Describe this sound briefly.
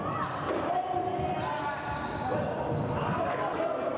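Live sound of a basketball game in a gym: many voices from spectators and players, with a basketball bouncing on the hardwood court, echoing in the hall.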